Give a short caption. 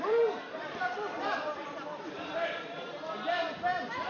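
Many voices talking over one another at once: spectator chatter, steady throughout, with no single voice standing out clearly.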